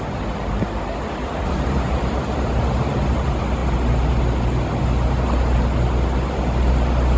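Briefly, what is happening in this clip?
Steady rushing noise of a fast-flowing flooded river.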